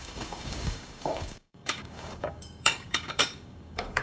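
Plates and cutlery clinking: several light clicks and clinks, some with a short ring, as a plate is set down and a fork works on a plate. They start about halfway in, after a soft room-tone stretch that drops out for a moment.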